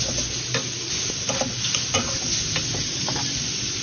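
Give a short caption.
Chopped chillies and garlic sizzling in hot oil in a metal wok, stirred with a spatula that scrapes and taps against the pan.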